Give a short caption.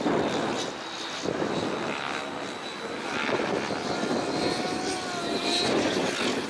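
Thunder Tiger Raptor G4 E720 electric RC helicopter flying 3D aerobatics at a distance, its rotor making a continuous whirring hum, with people talking over it.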